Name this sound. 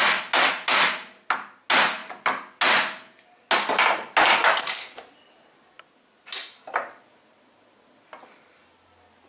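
hammer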